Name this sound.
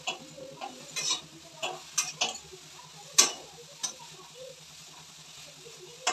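spatula stirring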